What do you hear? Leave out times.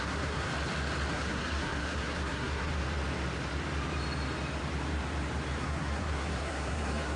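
Steady low drone of a railway diesel engine running while passenger carriages are shunted slowly past.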